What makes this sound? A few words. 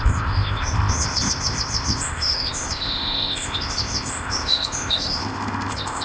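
bird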